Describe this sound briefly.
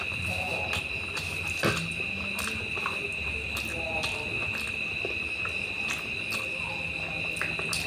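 Mouth sounds of eating rice and curry by hand: soft chewing and lip smacks.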